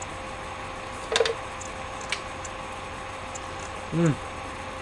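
Steady background hum with a few light clicks, and a short hum-like vocal sound near the end.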